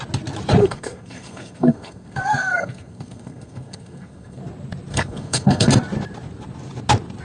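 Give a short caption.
Clicks, taps and knocks of plastic and metal parts as the opened DVD player's disc loader, wiring and front panel are handled.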